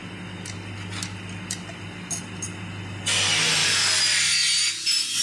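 A steady low hum with faint ticks, then about three seconds in a loud, hissing power-tool noise starts abruptly and keeps running, with a brief dip near five seconds.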